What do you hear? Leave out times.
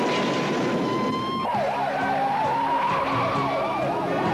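Police car siren.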